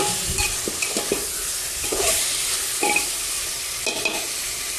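Chicken pieces and spices sizzling in hot oil in an open pressure cooker, with a metal spatula stirring and scraping against the pot in short, irregular knocks.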